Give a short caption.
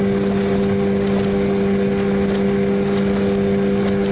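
Small outboard motor on an inflatable PVC boat running at a steady cruising speed, a constant hum that holds one pitch throughout.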